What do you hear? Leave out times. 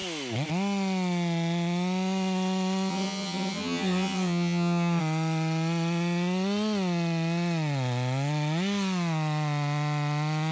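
Ported Stihl 500i fuel-injected two-stroke chainsaw running at full throttle, its pitch wavering and sagging as it cuts into wood. Several times the revs dip sharply and climb straight back up.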